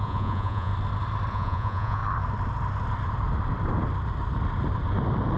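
Snowmobile engine running at a steady speed, a constant whine over a low drone.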